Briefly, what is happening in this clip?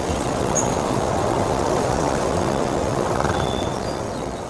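Rural outdoor ambience.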